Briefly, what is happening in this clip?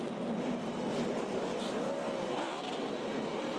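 NASCAR stock cars' V8 engines going by on the track at speed. One car after another rises and falls in pitch as it passes, over a steady background of engine noise.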